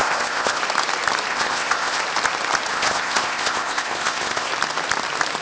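Audience applauding steadily: many people clapping at once, at the end of a speech.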